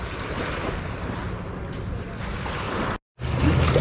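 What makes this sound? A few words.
wind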